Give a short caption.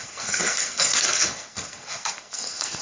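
Scattered rustling and light knocks as toys and stocking contents are handled and moved about.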